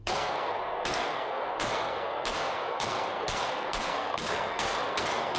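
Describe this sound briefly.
Sig Sauer P365 XL Spectre 9mm pistol firing a full magazine.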